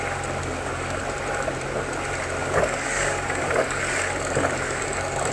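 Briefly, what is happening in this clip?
Outboard motor pushing an inflatable boat at steady trolling speed, with water wash.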